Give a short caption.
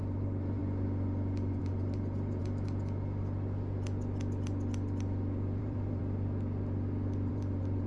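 Wolf-brand thinning shears snipping dog hair in short runs of quick, sharp snips, over a steady machine hum.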